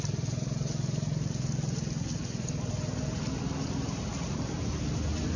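A motor engine running steadily, its pitch rising slightly near the end.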